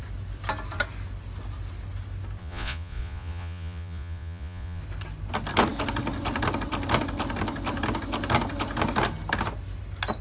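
Electric sewing machine stitching through fabric and batting. After a few isolated clicks, it runs from about five and a half seconds in as a fast run of needle clicks over the motor's hum, then slows to a few last stitches.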